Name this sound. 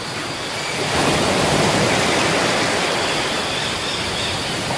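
ocean waves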